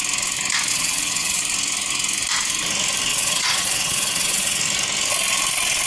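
Vintage mechanical cine camera running, a steady mechanical whirr from its film-transport mechanism. Three single clicks sound through it, and it grows louder about five seconds in.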